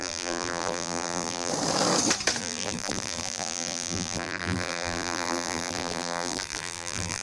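Skateboard wheels rolling over rough tarmac with a steady hiss, broken by several sharp clacks of the board hitting the ground. A louder scraping stretch comes about two and a half seconds in.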